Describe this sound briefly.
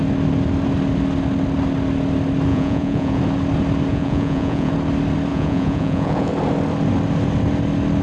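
Kawasaki Ninja 400 parallel-twin engine at a steady highway cruise, heard from the rider's seat over a constant rush of wind noise.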